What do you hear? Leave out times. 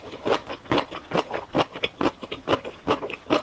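Close-miked eating of skewered oden from spicy broth: biting and chewing with a steady run of wet mouth clicks and smacks.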